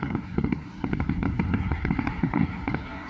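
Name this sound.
fireworks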